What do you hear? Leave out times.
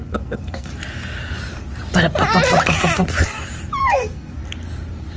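Five-month-old baby laughing while being tickled.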